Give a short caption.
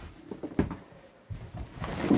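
Cardboard carton and plastic wrapping rustling and scraping in irregular bursts, with a few sharper knocks, as a boxed upright vacuum cleaner is wrestled out of its box.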